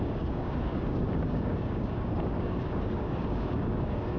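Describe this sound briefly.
Steady road noise of a vehicle driving along: engine, tyre and wind rumble, even throughout.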